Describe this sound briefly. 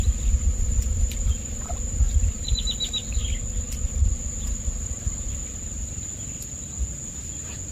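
Steady high-pitched drone of insects, such as crickets, over a low uneven rumble.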